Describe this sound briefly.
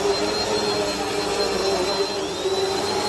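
Upright bagless vacuum cleaner running with a steady motor whine, its pitch wavering slightly as it is pushed back and forth over a wool rug to pull out dog hair.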